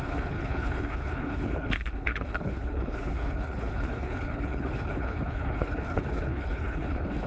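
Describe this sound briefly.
Wind buffeting the microphone of a handlebar-mounted GoPro on a moving road bike, a steady low rumble mixed with tyre and road noise.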